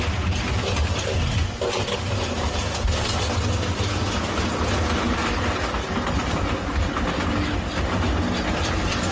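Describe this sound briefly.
American Flyer S gauge model trains running on the layout: a steady motor hum and wheel noise on the track.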